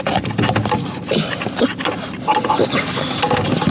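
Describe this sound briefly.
Scattered clicks and light metal clinks of hand tools being handled, with close handling noise from gloved hands working at a clutch line's flare nut.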